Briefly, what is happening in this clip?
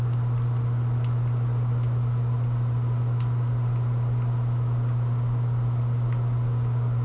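A steady low hum with fainter steady tones above it, and a few faint clicks.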